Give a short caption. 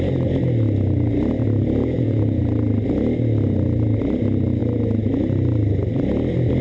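ATV engine running as the quad is ridden, its pitch rising and falling with the throttle.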